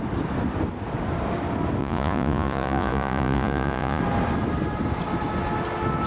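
Liebherr R 995 Litronic hydraulic excavator running: a steady low engine rumble, with a faint whine that creeps slowly up in pitch from about two and a half seconds in, and some wind on the microphone.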